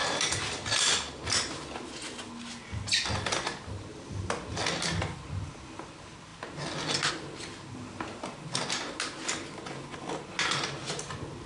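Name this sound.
pliers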